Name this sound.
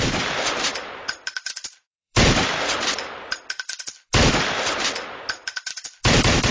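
sound effect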